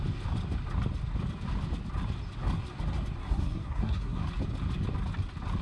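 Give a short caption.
A fishing boat's engine running steadily with a heavy low drone, under irregular knocking and rustling of a gillnet being hauled and shaken by hand.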